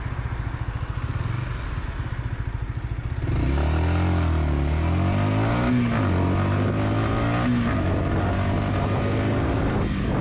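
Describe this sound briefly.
Yamaha XSR125's 125 cc single-cylinder four-stroke engine running steadily.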